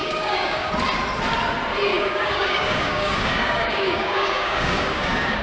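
Basketball game ambience in an indoor arena: a basketball being dribbled on a hardwood court over a steady murmur of crowd voices.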